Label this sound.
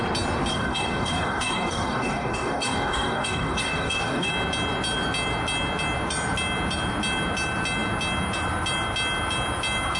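crossing bell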